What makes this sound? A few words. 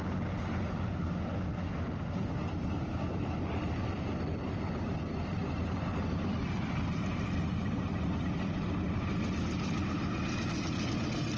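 aircraft engine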